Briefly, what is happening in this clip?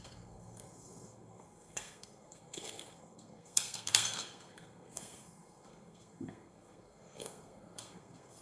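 Metal spoons and forks clinking and scraping against ceramic plates and bowls during a meal.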